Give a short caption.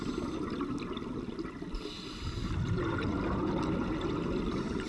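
Scuba divers' breathing heard underwater.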